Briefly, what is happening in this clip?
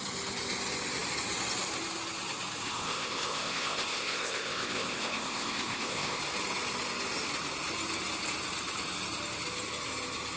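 Tractor engine and its mounted reaper running steadily while cutting standing wheat: a loud, continuous mechanical clatter.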